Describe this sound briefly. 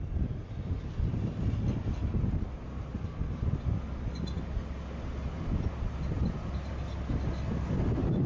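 International DT466 7.6-litre inline-six turbo diesel of a 1992 International 2554 spreader truck running as the truck drives slowly, a steady low rumble.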